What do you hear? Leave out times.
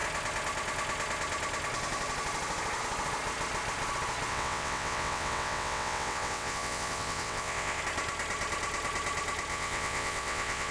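1992 Mazda Miata's 1.6-litre four-cylinder engine running steadily with a loud, rapid ticking clatter. The noise came on abruptly and is unchanged after a rebuilt head with new cams and lifters, so the lifters are not its cause.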